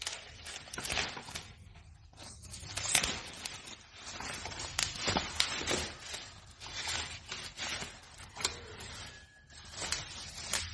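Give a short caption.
Bubble wrap crinkling and tearing on and off as it is cut away with scissors.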